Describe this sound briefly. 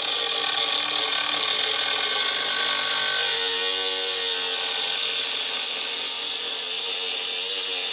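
Makita 18V cordless angle grinder running and cutting into a car radiator core.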